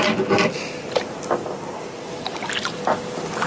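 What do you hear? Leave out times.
Future Beach Adventure 8.6 kayak gliding through a reed bed, reed stems brushing and scraping along the hull in irregular rustles and knocks, with small trickles of water.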